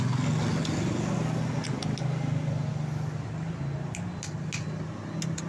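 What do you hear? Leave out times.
Steady low hum of a motor vehicle engine running, with a handful of short sharp clicks scattered through it.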